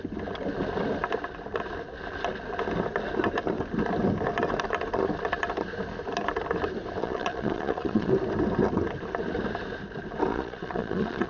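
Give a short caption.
Sailing yacht underway: a steady, fluctuating rush of wind and water along the hull, with scattered small knocks and clicks from deck gear.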